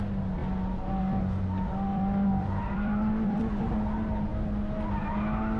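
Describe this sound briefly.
Subaru WRX's turbocharged flat-four engine driven hard, heard from inside the cabin, with tires squealing through tight cone turns.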